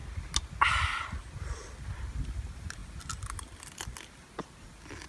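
A person biting, chewing and crunching a piece of crab shell dipped in chili sauce, close to the microphone. The loudest sound comes about half a second in, followed by a run of small crisp clicks and crunches.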